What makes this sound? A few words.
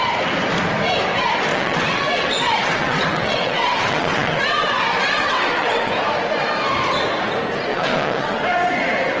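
scoreboard horn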